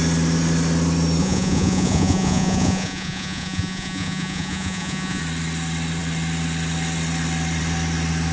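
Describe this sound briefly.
Kubota BX1870 sub-compact tractor's three-cylinder diesel engine running at a steady speed while plowing snow.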